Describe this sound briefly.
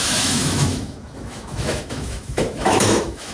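Plasterboard joint tape being pulled off its roll and pressed onto the joints.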